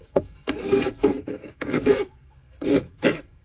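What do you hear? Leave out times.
Hand file rasping on the metal hook end of a small tool, shaping it into a pick.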